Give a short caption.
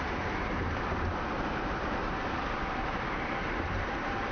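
Steady road and tyre noise of a car travelling at highway speed on an interstate, with a thin steady whine running through it.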